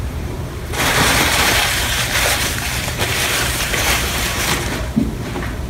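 Soft rustling and crinkling of something being handled, starting about half a second in and lasting about four seconds, with a single light knock near the end.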